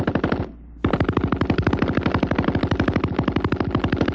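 Water-cooled Browning machine gun firing full-automatic, a fast, even stream of shots at about nine a second. It pauses for under half a second about two-thirds of a second in, then fires on.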